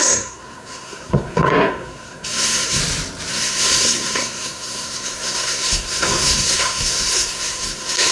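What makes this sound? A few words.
colander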